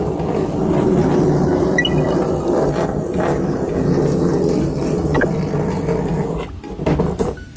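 A battery-and-neodymium-magnet coil train running inside a thick copper-wire coil, rattling and rumbling against the turns of wire as it goes round. There are a few sharp clicks as hands handle the copper coil.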